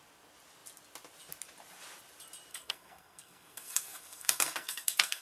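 A few sparse clicks of a laptop's keys and trackpad, then a louder flurry of clicks and rustling about four seconds in.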